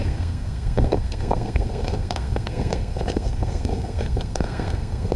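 Scattered light clicks and taps of small hardware being fitted by hand: metal bolts, washers and nuts going onto the plastic bracket of an inflatable raft's motor mount kit.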